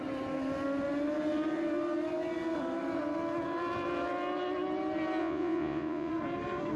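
Racing motorcycle engines at high revs as several bikes lap the circuit, a loud, continuous engine note whose pitch rises and falls slightly as they go through the corners, dipping a little near the end.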